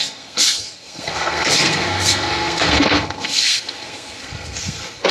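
A few sudden knocks and bangs, the loudest and sharpest one near the end, with a faint low hum between them.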